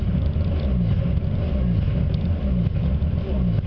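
Peugeot 106 S16 rally car's 1.6-litre four-cylinder engine running at low revs, heard from inside the cabin, its note pulsing about twice a second.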